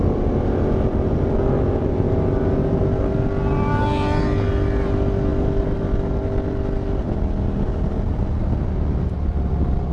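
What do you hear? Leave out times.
Yamaha R1M sport motorcycle's engine running under way, its pitch climbing and dropping several times with throttle and gear changes as the bike accelerates past traffic, over a steady wind rush.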